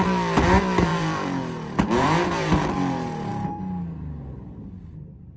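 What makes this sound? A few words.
car engine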